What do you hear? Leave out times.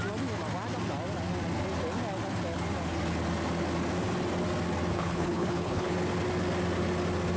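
Kubota combine harvester's diesel engine running steadily as it works through soft mud.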